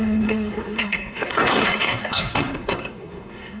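Metal hand tools clinking and rattling against each other in a steel tool chest drawer as they are shifted by hand, with a cluster of clinks around the middle.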